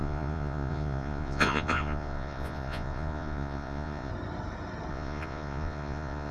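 Inside a moving car: steady engine and road hum, with a low steady tone that drops away about a second in. About one and a half seconds in comes a short, sharp double clatter, the loudest sound, followed by a few faint ticks.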